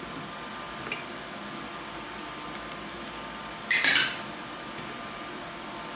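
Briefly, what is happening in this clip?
Kitchen handling sounds while seasonings go into a plastic tub of dressing: two small clicks.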